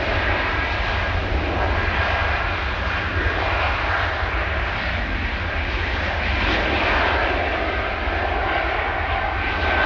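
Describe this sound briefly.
Airbus A350's Rolls-Royce Trent XWB turbofan engines running: a steady, loud rumble with several whining tones over it that drift slightly in pitch.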